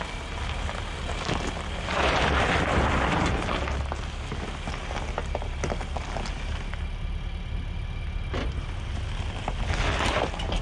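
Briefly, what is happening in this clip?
A 2022 Nissan Armada driving slowly on an off-road dirt trail: a low steady rumble from the engine and driveline under crackling tyre noise with scattered sharp clicks.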